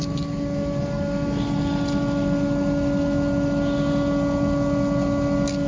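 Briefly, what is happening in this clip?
A steady hum with a few even overtones, and a few faint clicks.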